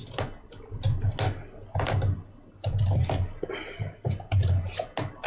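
Typing on a computer keyboard: irregular key clicks, each with a low thud as the key bottoms out.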